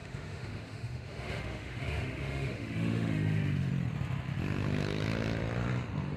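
Pit bike engine revving hard as the bike rides past on the dirt track, its pitch climbing and dropping with the throttle twice, loudest from about halfway through.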